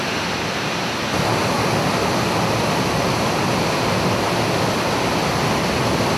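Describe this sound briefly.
Water rushing and churning into a flooding dry dock around a ship's stern, rudder and propeller: a loud, steady rushing noise.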